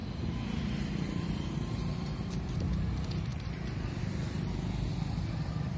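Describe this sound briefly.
Road vehicle noise: a steady low rumble from a vehicle travelling along a town road, with a few short clicks.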